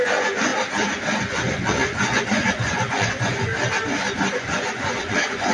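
A dog running on a wooden slatmill: its slats and frame clatter in a steady, rapid rhythm under the dog's feet.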